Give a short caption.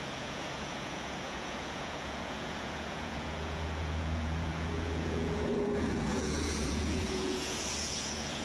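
Steady rushing of a muddy river in flood after heavy rain.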